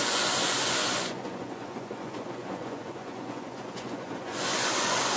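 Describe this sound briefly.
Vaping on a Fishbone dripping atomizer.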